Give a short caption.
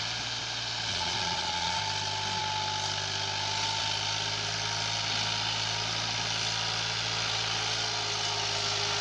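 Massey Ferguson 260 tractor's three-cylinder diesel engine running steadily while pulling a disc harrow through ploughed soil.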